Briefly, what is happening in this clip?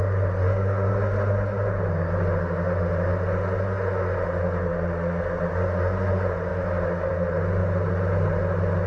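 Blade 350 QX quadcopter's electric motors and propellers running steadily, heard close up through the camera mounted on the quad, their pitch shifting slightly up and down as the motor speeds adjust.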